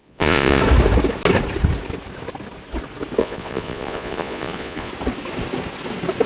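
Sudden loud rustling and bumping on a handheld phone's microphone, then softer uneven rustling with scattered small clicks as the phone is handled and hair is brushed by hand.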